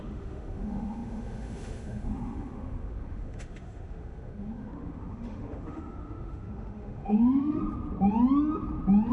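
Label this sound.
siren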